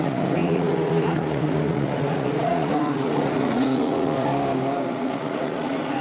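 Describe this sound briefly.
A pack of Heritage F2 stock cars racing round an oval, several engines revving up and down as they lap past.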